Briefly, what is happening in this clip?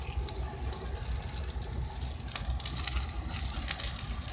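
Hose-fed gas torch hissing against a stack of split firewood while the wood catches, with crackling and sharp pops throughout.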